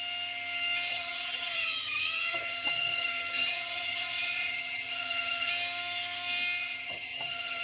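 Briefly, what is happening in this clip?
Jeweller's electric rotary handpiece (micromotor) running with a steady high whine and a grinding hiss as it works a small gold piece.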